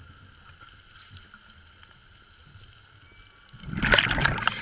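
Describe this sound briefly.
Scuba regulator breathing heard underwater.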